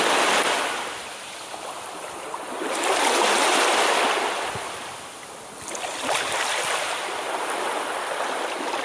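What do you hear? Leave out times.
Sea waves breaking on the shore.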